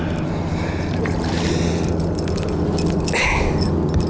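A bass being swung out of the water on an umbrella rig: a short, loud splash about three seconds in, followed by a small click, over a steady low hum.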